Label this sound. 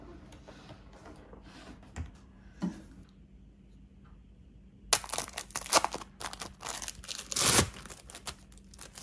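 plastic wrapper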